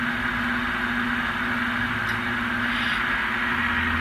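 ESU LokSound decoder in an N scale ScaleTrains GE ET44AC model playing the GEVO diesel engine idling: a steady, even hum.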